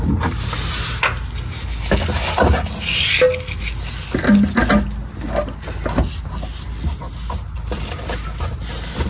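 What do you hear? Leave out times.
Scattered light clicks, taps and rubbing from hands working a wiring loom and harness through a car's underbody, over a low steady hum.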